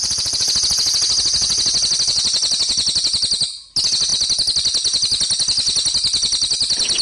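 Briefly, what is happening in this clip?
Recorded calls of cililin and kapas tembak songbirds played as a bird-training track: a high, fast continuous trill alternates with a lower, rapidly pulsing rattling call.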